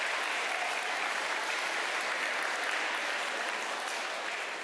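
Audience applauding: steady, dense clapping that begins to fade near the end.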